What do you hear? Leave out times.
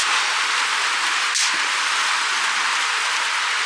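Split sticks of firewood knocking and clattering as they are fed into a small metal wood-burning stove.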